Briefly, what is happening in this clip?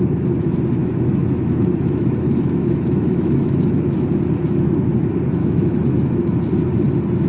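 Steady cabin noise of a Boeing 737-800 in flight, heard from inside the cabin: the CFM56-7B turbofans and rushing airflow make a constant deep rumble with a faint hiss above it.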